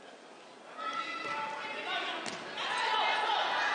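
Gym crowd voices and calls that start up about a second in after a near-silent moment, in a large echoing hall. A single sharp smack of a volleyball being hit comes about two and a half seconds in, consistent with the serve.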